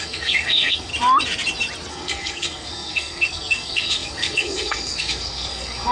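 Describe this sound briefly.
Savanna bird chorus: many birds chirping and trilling.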